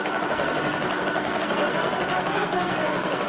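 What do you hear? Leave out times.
Singer electric sewing machine running fast as it stitches face-mask fabric, the needle going up and down in a quick steady rhythm.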